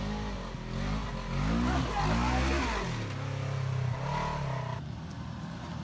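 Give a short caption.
Side-by-side UTV engines revving up and down in a few short cuts.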